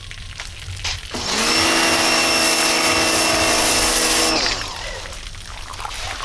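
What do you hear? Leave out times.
Pressure washer with a foam-cannon attachment spraying degreaser foam onto the tractor.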